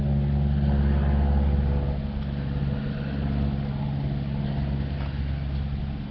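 Steady low mechanical hum from the 2012 Nissan Armada, a drone of fixed low tones that eases off a little about two seconds in.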